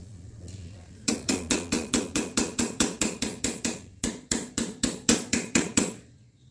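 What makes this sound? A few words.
hammering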